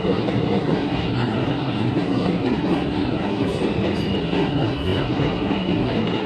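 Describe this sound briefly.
Alstom R160 subway train running past the platform without stopping: a loud continuous rumble of steel wheels on rail with a steady clicking over the rail joints.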